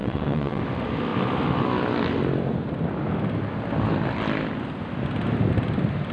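Steady rushing wind buffeting a bicycle-mounted phone microphone while riding, with street traffic mixed in underneath.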